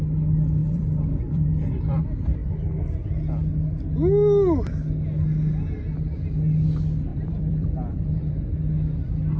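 A boat engine idling, a steady low hum over rumble, while the boat sits on the water during the fight with a fish. About halfway through comes one short pitched call that rises and then falls.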